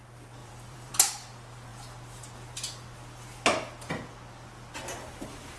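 Wooden boards and plywood pieces knocking and clattering as they are handled and set down on a wooden hearth frame: two sharp knocks, about a second in and again past the halfway point, with lighter clunks between.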